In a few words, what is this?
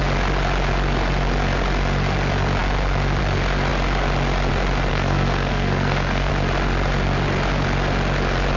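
pulse-jet engine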